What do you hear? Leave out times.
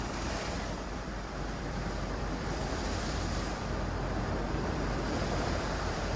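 WashTec rollover car-wash gantry running over a car.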